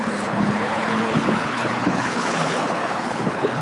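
Steady road traffic noise from cars passing on the street, with a faint low engine hum.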